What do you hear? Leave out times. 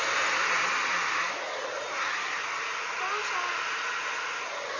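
Hair dryer with a diffuser attachment running with a steady rushing blow.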